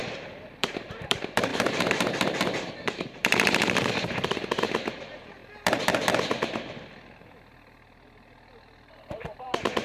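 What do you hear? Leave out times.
Close, loud automatic gunfire in long, rapid bursts. The bursts are split by short pauses.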